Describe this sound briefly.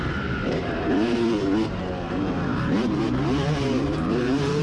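Yamaha YZ250 two-stroke dirt bike engine at race pace, heard from on the bike, revving up and dropping back over and over as the rider accelerates out of corners and rolls off the throttle.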